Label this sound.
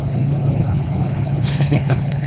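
cricket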